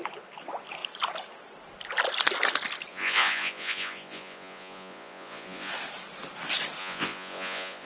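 Water sloshing and splashing at a lake's edge, loudest in a run of splashes about two to four seconds in and again later on, with a sharp knock near the end.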